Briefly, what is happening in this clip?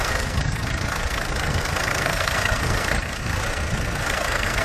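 Vintage tractor engine running steadily under load while pulling a plough.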